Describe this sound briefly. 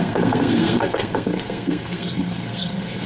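Hands working on a desk fan's motor wiring.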